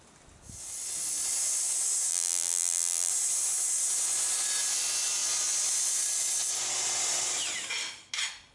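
DeWalt miter saw running and cutting through aluminum T-track: a loud, high-pitched cutting noise that holds steady for about seven seconds, then winds down with a falling tone. Near the end come short metallic strokes, about two a second.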